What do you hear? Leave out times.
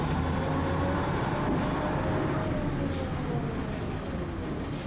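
The old LAZ-695T bus heard from inside while it drives.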